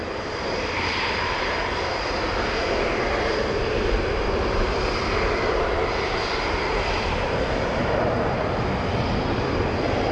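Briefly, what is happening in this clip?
McDonnell Douglas TAV-8B Harrier II's Rolls-Royce Pegasus turbofan at full power for takeoff and a low departure.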